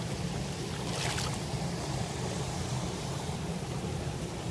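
Shallow river water running over rocks, a steady rushing, with a brief splash about a second in.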